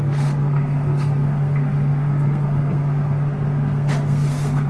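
Steady low hum at one unchanging pitch, with a few faint soft clicks or rustles.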